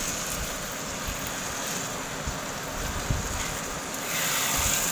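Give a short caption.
Silicone spatula stirring sticky sweet zarda pulao rice in a pan: soft wet scraping and mixing over a steady hiss, with a few light knocks of the spatula.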